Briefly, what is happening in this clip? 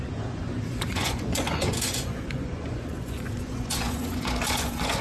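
Wire shopping cart rattling and clattering as it is pushed over a tiled floor.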